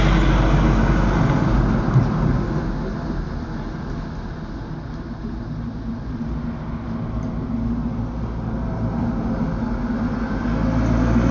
Boule et Bill, Jette, Belgique - Waiting at the bus stop
Cars, a little wind.
Région de Bruxelles-Capitale - Brussels Hoofdstedelijk Gewest, België / Belgique / Belgien, July 2022